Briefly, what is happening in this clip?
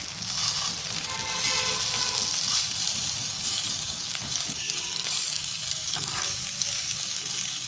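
Masala-coated fish pieces sizzling steadily as they shallow-fry in oil in a nonstick pan, with a metal turner scraping and clicking against the pan now and then as the pieces are flipped.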